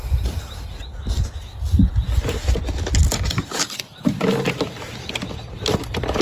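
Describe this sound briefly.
Hands rummaging under a car seat and pulling out trash: irregular rustling and crinkling of wrappers and scraping on the carpet.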